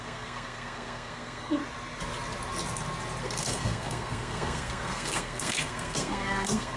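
Wet scrubbing sponge rubbing over a plastic dresser panel, a series of short uneven scrapes starting about two seconds in.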